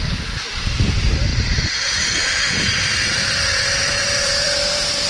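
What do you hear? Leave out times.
Zip-line trolley running along the cable at speed, a steady high whir, with wind rumbling on the microphone in gusts.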